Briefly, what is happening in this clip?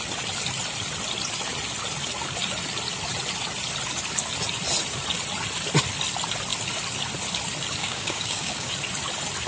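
Flowing river water trickling steadily and evenly.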